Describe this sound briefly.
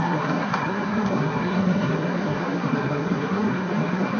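Inside the cabin of an E3-series Komachi train running at speed: a steady low rumble of wheels on rail.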